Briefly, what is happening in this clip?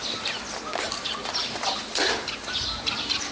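Small birds chirping, with a few short sharp swishes.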